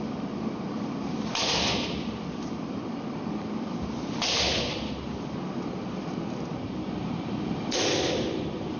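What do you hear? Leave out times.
A kendo practice sword swung hard overhead through the air in repeated solo practice swings.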